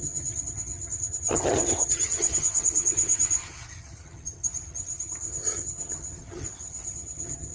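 An insect chirping in a fast, high, pulsing trill that breaks off about three and a half seconds in and starts again, more broken, a second later. A soft thump comes about one and a half seconds in.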